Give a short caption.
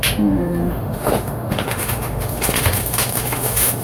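Scattered light clicks, taps and rustles of a plastic packaging tray and cardboard box being handled.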